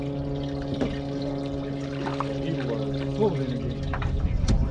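A small electric motor on the boat hums steadily over water splashing, then cuts off about three and a half seconds in. After that, wind rumbles on the microphone.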